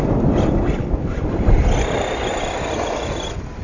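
Orange RC short-course truck driving off across the gravel, its motor giving a steady high whine from about halfway that fades near the end, over a low rumble.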